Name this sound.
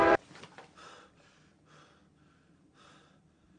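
train horn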